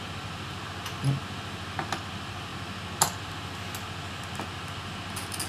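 Scattered light clicks and taps of small laptop parts and screws being handled on a laptop's case during disassembly, irregularly spaced. The sharpest click comes a little past three seconds in, and a quick run of faint ticks comes near the end, over a steady low hum.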